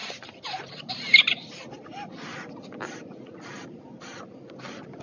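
Two people blowing up latex balloons: a string of quick puffs of breath, about two to three a second, as air is blown in and drawn back between blows. A brief louder squeak comes about a second in.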